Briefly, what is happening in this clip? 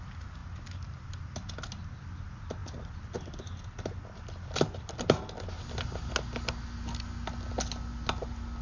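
Scattered small metallic clicks, taps and rattles of hand tools and wires being worked on an air-conditioning unit's electrical connections.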